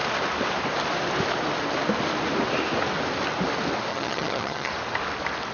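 Steady splashing of water polo players swimming across the pool, heard as an even wash of water noise.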